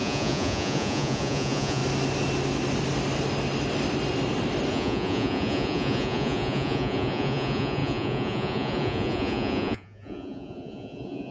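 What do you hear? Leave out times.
Cling film factory machinery running: a steady, loud mechanical drone with a low hum.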